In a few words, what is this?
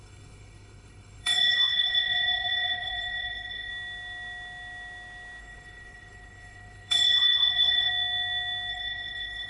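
bell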